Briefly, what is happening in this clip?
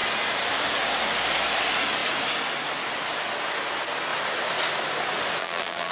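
Street traffic on wet asphalt.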